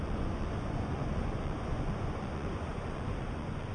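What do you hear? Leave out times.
Breaking ocean surf: a steady rushing noise of waves. Its tone changes abruptly a few times, where separate recordings are joined.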